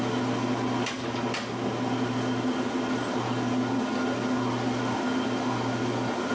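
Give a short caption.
Steady mechanical hum of kitchen machinery, several steady tones that do not change. A few brief clicks and knocks from work at the counter are heard over it.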